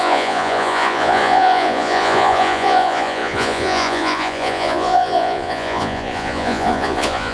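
Many voices talking over one another at once, a steady chatter with no single clear speaker.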